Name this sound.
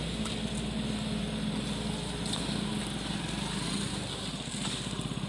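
vehicle horn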